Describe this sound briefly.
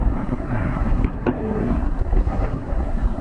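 Aerial fireworks display: shells bursting in quick succession, many sharp bangs over a continuous low rumble of overlapping reports.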